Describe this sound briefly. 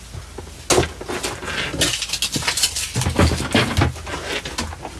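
Fabric rustling and irregular knocks of handling close to a phone's microphone.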